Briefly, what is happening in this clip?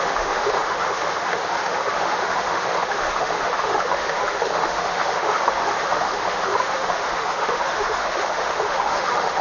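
Flowing river water: a steady rushing noise with no breaks or changes.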